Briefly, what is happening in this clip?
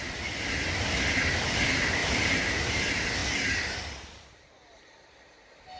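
Three electric passenger trains pass at speed one after another, with wheel and rail rumble: first a PKP Pendolino high-speed train.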